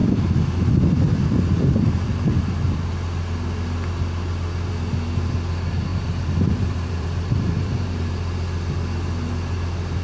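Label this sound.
boat engine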